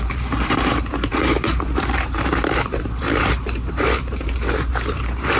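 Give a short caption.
Powdery ice dumplings being bitten and chewed close to the microphone.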